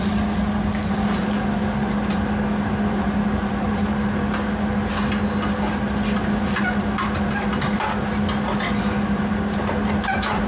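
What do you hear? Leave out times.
Sheet-steel exhaust expansion chamber being handled and fitted against a tubular steel buggy frame and engine: scattered metal clinks, knocks and scrapes.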